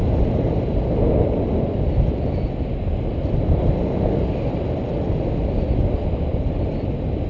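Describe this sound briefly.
Wind rushing over a camera microphone in paraglider flight: a steady low rumble that gently swells and eases.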